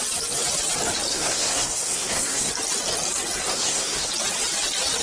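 Butter and oil sizzling steadily in a hot kadhai as the butter melts.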